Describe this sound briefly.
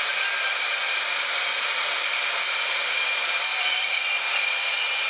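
High-speed router spindle on an industrial robot arm milling a block: a steady high whine over a loud hiss of cutting.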